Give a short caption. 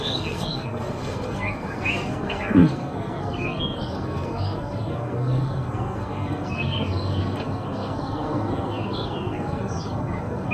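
Small birds chirping again and again in the background over a steady low ambient hum.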